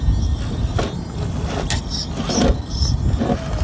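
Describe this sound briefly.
Gmade Komodo Double RC crawler's electric motor and drivetrain whining in short throttle spurts as it crawls over rock, with several sharp knocks from the tyres and chassis on the stone.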